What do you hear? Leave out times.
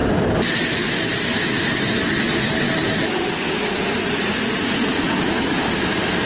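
Military fighter jet engine noise across several cut shots.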